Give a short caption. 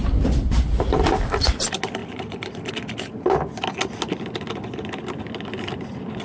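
Small clicks and knocks of hands working on a car air compressor's plastic and metal parts.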